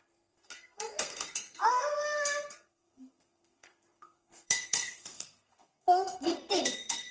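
Metal spoons clinking and scraping against small glass bowls while paint is stirred into glue, with a ringing clink about four and a half seconds in. Children's voices come in twice, including a drawn-out vocal sound about one and a half seconds in.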